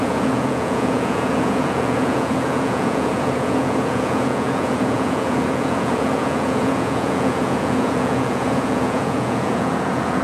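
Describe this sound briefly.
Steady, loud running noise from underneath a stopped locomotive: a constant hum with a rush of air that does not change.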